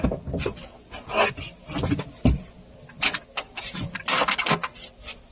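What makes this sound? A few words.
handling noise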